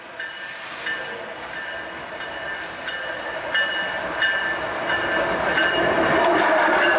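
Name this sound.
freight train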